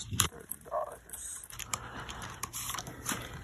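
Clear plastic binder sleeves and paper being handled: crinkling and rustling with scattered small clicks, a sharper click about half a second in and a low thump near the end.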